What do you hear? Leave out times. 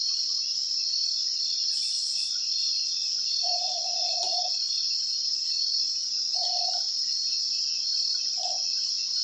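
Night chorus of crickets: a steady high-pitched trilling that never lets up.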